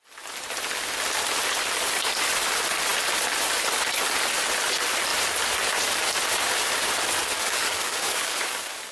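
Steady rain falling: an even hiss of many small drops that fades in just under half a second in and fades out shortly before the end.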